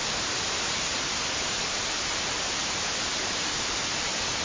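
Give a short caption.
Loud, steady static hiss like white noise, unchanging throughout, with no sound of the fight or the crowd in it.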